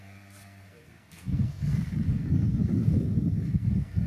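Wind buffeting the camera microphone: a loud, uneven low rumble that starts about one and a half seconds in. Before it, a faint steady low hum.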